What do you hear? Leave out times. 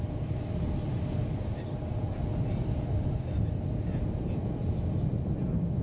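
Steady low mechanical rumble with a faint hum, typical of machinery running on an airfield flight line.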